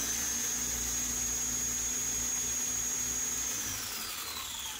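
Electric drive motor of a 1/14-scale Rlaarlo RC monster truck on a 3S battery, run up to full throttle with a rising whine. It holds a steady, high-pitched whine for about four seconds, then winds down near the end.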